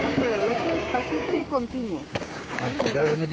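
Indistinct voices of people talking, with a single short click about two-thirds of the way through.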